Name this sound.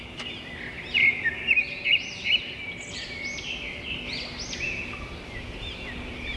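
bird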